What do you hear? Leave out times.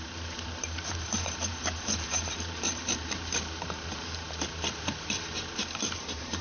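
Handheld axe head, used without a handle, shaving and chopping down a split wooden stick stood upright on a log to rough out an axe handle: a string of irregular sharp cuts and taps of steel biting into wood.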